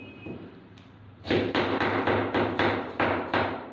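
Kitchen knife chopping a red onion on a plastic cutting board: a run of about eight sharp knocks, about four a second, starting one and a half seconds in.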